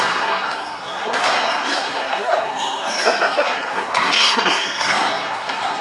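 Squash rally: a ball struck by racquets and rebounding off the court walls, heard as a string of sharp knocks at irregular intervals.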